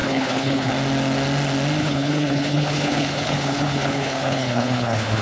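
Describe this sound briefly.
Diesel pickup engine.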